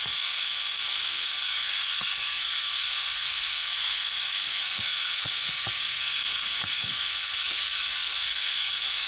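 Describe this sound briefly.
Bottle-enclosed spark gap of a Tesla hairpin circuit firing continuously while the circuit runs: a loud, steady hiss with several high whining tones and faint scattered clicks.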